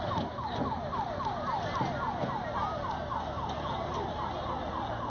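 Emergency-vehicle siren sounding in a fast yelp, a steady run of about four falling sweeps a second.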